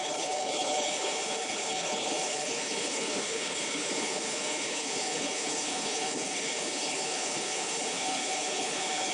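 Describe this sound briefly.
Vacuum cleaner running steadily, a high motor whine over rushing air, as it sucks up sanding dust from a wooden deck.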